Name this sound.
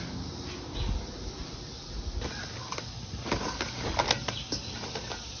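plastic wrap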